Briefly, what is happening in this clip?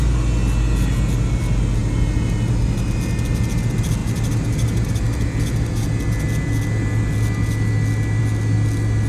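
Cabin noise of a McDonnell Douglas MD-88 taxiing onto the runway: a steady low rumble from its tail-mounted Pratt & Whitney JT8D engines at taxi power and the rolling wheels, with a faint steady whine above it.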